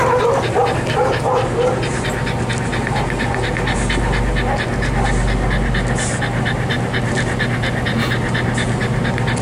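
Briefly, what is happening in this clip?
A dog panting quickly and rhythmically as it walks.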